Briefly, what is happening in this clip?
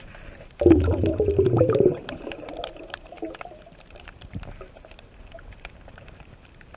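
Underwater sound picked up by a camera held beneath the surface in shallow water: scattered clicks and crackles throughout.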